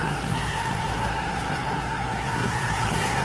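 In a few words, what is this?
machine hum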